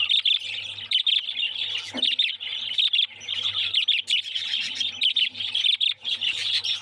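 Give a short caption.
A flock of budgerigars chattering continuously, a dense, unbroken mix of rapid chirps, warbles and squawks.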